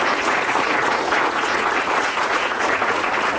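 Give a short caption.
Audience applauding.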